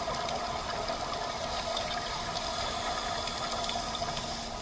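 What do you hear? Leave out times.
Underwater ambience recorded on a diving camera: a steady low hum with even background noise and faint scattered clicks.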